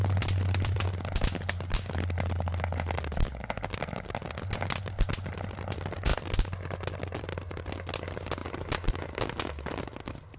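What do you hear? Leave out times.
Category 1 consumer firework crackling.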